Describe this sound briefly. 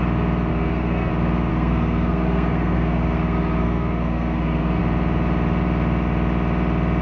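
Motorboat engine running steadily under way, heard close up from inside the boat's cabin: an even, unchanging engine hum.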